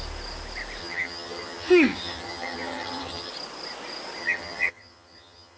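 Crickets chirring steadily, with a few faint short chirps. About one and a half seconds in, a single short animal call falls steeply in pitch and is the loudest sound. The background drops away suddenly about four and a half seconds in, leaving only faint chirring.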